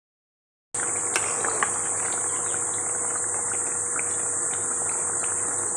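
Insects chirring steadily at a high pitch, starting about half a second in after silence, with a few faint clicks.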